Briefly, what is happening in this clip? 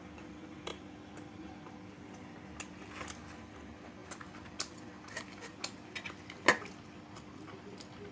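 Scattered small clicks and taps of fingers tearing roti and picking up egg bhurji against steel plates.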